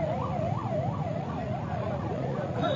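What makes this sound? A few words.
siren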